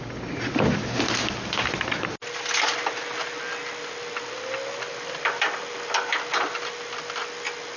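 Sparse light clicks and taps of a hand tool working inside a 1963 Chevrolet C10's steering column while the turn signal switch is fitted, over a faint steady hum.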